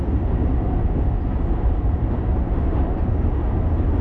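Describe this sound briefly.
Alishan Forest Railway train running with a steady low rumble.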